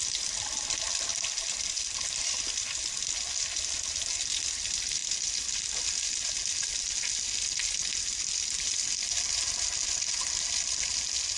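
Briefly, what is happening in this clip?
Underwater ambience picked up by a camera in its waterproof housing: a steady crackling hiss.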